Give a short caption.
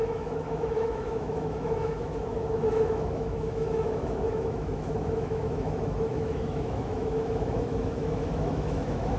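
Bangkok BTS Skytrain metro train in motion: a steady whine over the even rumble of the wheels on the rails.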